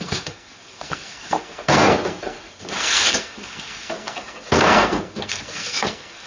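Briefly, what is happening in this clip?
Cardboard divider inserts being pulled and slid out of a cardboard shipping box: several separate scrapes and rustles of cardboard on cardboard.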